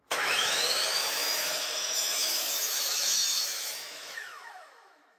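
Bosch sliding miter saw starting up with a rising whine and cutting a 45-degree angle through a wooden 1x2. The motor is then switched off, and the blade winds down with a falling whine over about two seconds.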